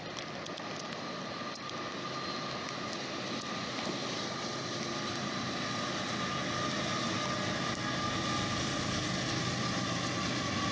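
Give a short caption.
Freight train passing close behind a CSX diesel locomotive: engine running and wheels rolling on the rails, growing steadily louder.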